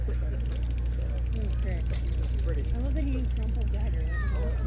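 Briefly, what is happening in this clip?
Indistinct voices over a steady low rumble.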